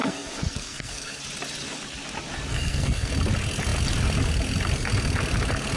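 Mountain bike getting rolling on dirt singletrack, with a couple of sharp clicks in the first second. From about two and a half seconds in, a dense low rumble of wind buffeting the unshielded camera microphone and tyres on the dirt builds up and holds as the bike gathers speed.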